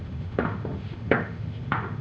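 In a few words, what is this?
zip ties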